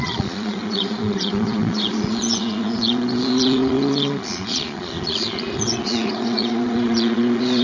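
Mallard ducklings peeping: many short, falling high chirps, several a second. Under them runs a louder low steady drone that slowly rises in pitch, breaks off about four seconds in and returns about two seconds later.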